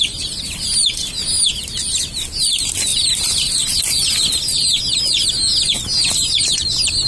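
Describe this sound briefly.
Baby chicks peeping.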